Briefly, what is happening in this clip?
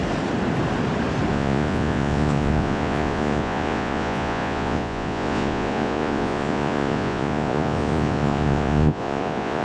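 Steady rushing noise from wind buffeting a handycam's built-in microphone on an open rooftop, mixed with the distant hum of city traffic. It dips briefly a few times.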